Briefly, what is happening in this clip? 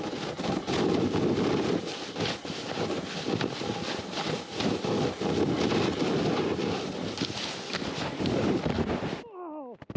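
Snowboard riding over snow, heard from a board-mounted camera: a loud, continuous scraping rasp of the base and edges with many small knocks and chatter, swelling and dipping with the turns.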